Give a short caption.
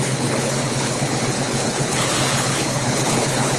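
1973 Pontiac Trans Am V8 idling steadily, heard close under the hood beside the belt-driven AC compressor.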